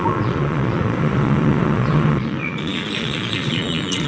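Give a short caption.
Birds chirping outdoors.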